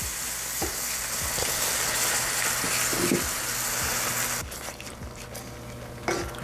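Half-and-half sizzling as it hits a hot garlic-butter and flour roux in a stainless steel skillet, stirred with a wooden spoon that scrapes lightly on the pan, with one sharper knock about three seconds in. The sizzle drops off abruptly about four and a half seconds in.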